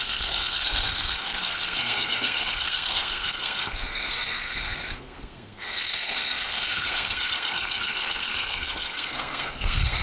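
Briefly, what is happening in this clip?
Fishing reel being cranked, its gears giving a steady ratcheting whir in spells with three short stops, as a small hooked carp is wound in.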